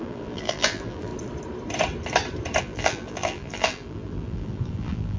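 Hampton Bay Larson ceiling fan running with a steady low whir. About eight sharp clicks come between about a half and three and a half seconds in.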